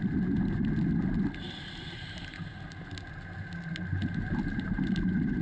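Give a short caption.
Scuba diver breathing through a regulator underwater.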